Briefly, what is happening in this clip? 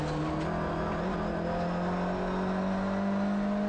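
Onboard sound of a Lada VFTS rally prototype's Fiat 2-litre twin-cam four-cylinder engine, driven hard at high revs through a special stage, its pitch stepping with each gear change.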